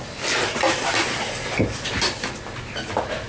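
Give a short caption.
Two people eating rice by hand.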